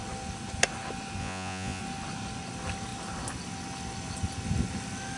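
Electric motor and propeller of a HobbyZone Super Cub RC float plane taxiing on the water at low throttle: a thin steady whine over low wind rumble. A little past four and a half seconds in, the whine shifts to a higher pitch.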